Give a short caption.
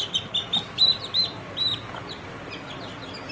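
Newly hatched chicks peeping.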